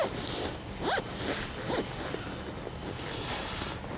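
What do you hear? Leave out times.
Zipper slider being drawn along the zipper of a vinyl cushion cover.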